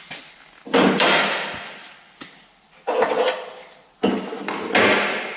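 Three bursts of rummaging and clattering with sharp knocks: hand tools and small parts being handled and set down.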